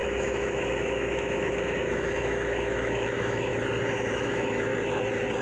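A steady mechanical drone with a constant humming tone, unchanging throughout.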